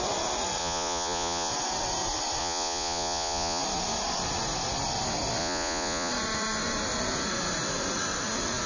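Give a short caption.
Loud, steady, dense rushing noise with no clear pitch or beat, from heavily processed audio effects.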